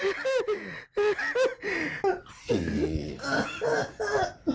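Raised human voices giving short cries and calls, without clear words.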